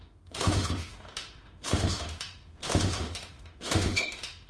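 SSR 110 pit bike's horizontal single-cylinder four-stroke engine being kick-started about five times, roughly a second apart, turning over but not catching. A short high squeak comes with the last kicks: compression escaping past the cylinder head, which turns out to be a blown head gasket rather than the exhaust gasket.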